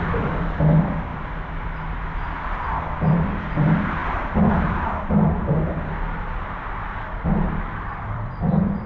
Huntebrücke, Oldenburg, Deutschland - sound of traffic below lane
sound of the Autobahn traffic directly under the bridge
(Sony PCM D50)
27 February 2016, 14:00